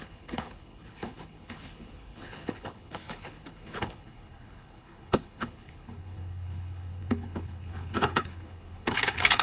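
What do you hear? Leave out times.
Handling sounds of cardboard coffee-capsule sleeves and aluminium Nespresso capsules being set and dropped into clear plastic organizer drawers and bins: many light clicks, taps and small clatters at an irregular pace.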